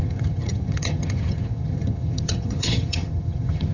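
Small clicks and taps of a pistol magazine being reassembled by hand as an aluminum extended base plate is slid onto the magazine tube, with the sharpest click a little before three seconds in as the plate seats.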